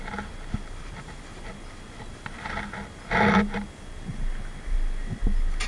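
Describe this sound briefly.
Paper towel rustling and crumpling in the hands while wiping out a plastic measuring cup, in several short bursts.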